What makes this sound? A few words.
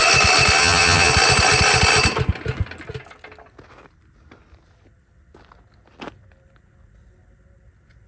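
generator starter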